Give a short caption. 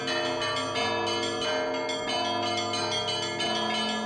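Peal of several church bells ringing continuously, one stroke after another, their tones overlapping as each rings on.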